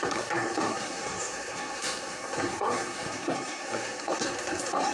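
Wooden spatula stirring cashews and raisins frying in ghee in a nonstick kadai: irregular light clicks and scrapes against the pan over a faint sizzle.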